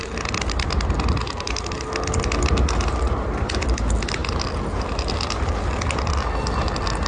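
Outdoor street noise: a steady low rumble of road traffic, with many quick clicks and rattles throughout.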